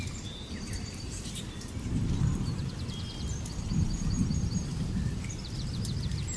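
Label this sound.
rain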